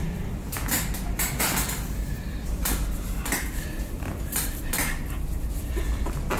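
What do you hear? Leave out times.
A chiropractor's hands manipulating a patient's foot and ankle.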